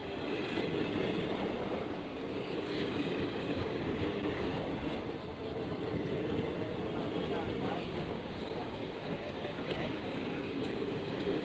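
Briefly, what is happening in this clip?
Indian Railways passenger coaches passing close by, a steady loud rumble and clatter of wheels on the track.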